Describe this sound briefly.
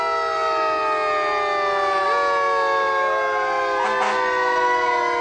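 Several fire engine sirens wailing together as the trucks pass, their pitches slowly rising and falling over one another.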